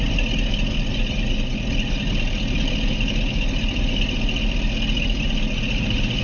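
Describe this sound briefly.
A Volvo Penta sterndrive engine running on an SX duoprop outdrive in the water, with exhaust water splashing and spraying around the drive.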